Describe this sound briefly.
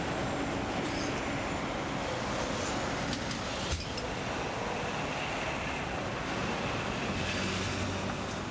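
Steady noise of interstate traffic with a low engine hum, broken by a few sharp clicks.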